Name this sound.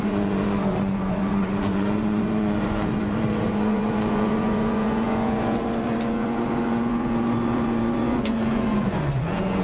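car engine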